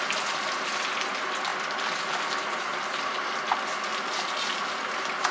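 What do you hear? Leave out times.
Basmati rice sizzling in hot olive oil in a frying pan as it is stirred with a wooden spoon, with small clicks of the spoon against the pan.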